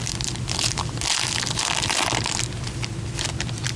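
A pack of trading cards being torn open by gloved hands, the wrapper crinkling and crackling in irregular bursts, loudest about a second and two seconds in.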